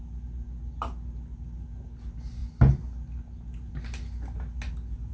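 A drinking glass set down on a table with a single thud about two and a half seconds in, with a few faint clicks before and after over a steady low hum.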